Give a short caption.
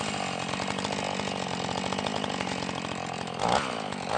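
Husqvarna 450 chainsaw's 50 cc two-stroke engine at full throttle cutting through a log, its pitch wavering under the load.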